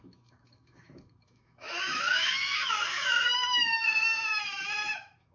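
A long, high-pitched wailing call starting about one and a half seconds in, wavering and falling slightly in pitch, followed by a second wail starting near the end.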